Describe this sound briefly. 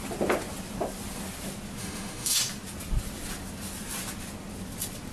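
Handling noises: a few sharp knocks and clicks from objects being moved.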